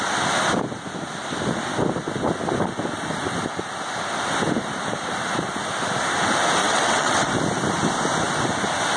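Water cascading over concrete quay walls and steps into a harbour basin: a steady rushing noise that grows louder in the second half.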